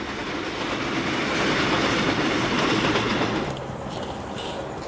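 Passenger train running past on the rails, its rushing wheel-and-track noise swelling to a peak and then dropping away sharply about three and a half seconds in.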